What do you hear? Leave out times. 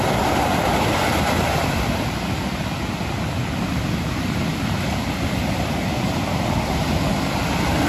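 Rough sea surf crashing and washing up a sandy beach, a steady rush that swells as each set of waves breaks.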